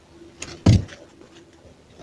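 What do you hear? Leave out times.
Tailor's scissors snipping and rustling through a paper pattern, faint.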